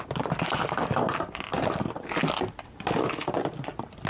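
Close-miked crackling, clicking and crinkling of plastic mystery-toy capsules and their wrapping being handled and opened, in a rapid, uneven run of snaps.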